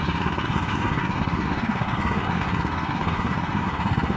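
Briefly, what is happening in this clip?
Motor Sich engine idling steadily.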